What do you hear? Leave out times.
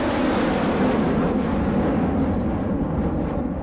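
Plastic toy helicopter running with its rotor turning: a loud, steady whirring, rattling noise from the toy.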